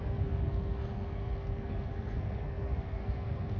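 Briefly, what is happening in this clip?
Steady low outdoor rumble and noise with a constant droning hum; no blast or collapse impacts are heard.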